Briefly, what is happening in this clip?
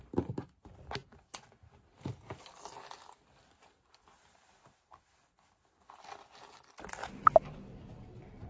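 Scattered rustling, knocks and clicks as belongings are handled and a canvas tote bag is packed and lifted.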